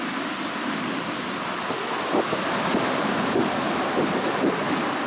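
Distant roar of a formation of Blue Impulse Kawasaki T-4 jets passing overhead, a steady rushing noise.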